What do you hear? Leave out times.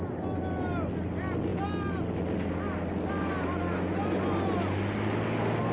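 Air-raid battle sounds: a dense, continuous din of explosions and aircraft, with shouting voices.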